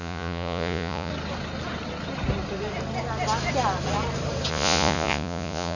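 Street ambience: scattered voices of passers-by over a steady low engine-like hum, with a single short thump near the middle.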